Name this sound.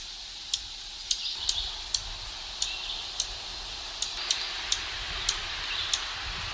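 junco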